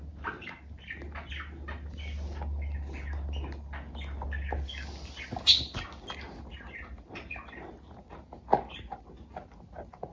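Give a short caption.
A beagle gnawing a knotted rawhide chew bone: irregular crunching and clicking of teeth on the hide.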